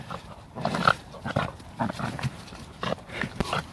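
A Belgian Malinois puppy and a small white long-haired dog scuffling in play, with short warning growls in irregular bursts as the smaller dog tells the puppy off.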